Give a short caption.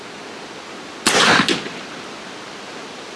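A pneumatic air rifle firing one shot.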